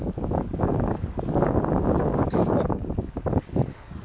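Wind buffeting the microphone of a camera on a sea kayak, a loud, rough rumble, with the sea lapping underneath.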